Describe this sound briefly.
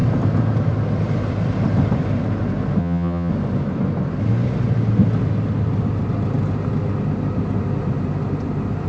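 A car driving, with a steady low engine hum over road and tyre noise.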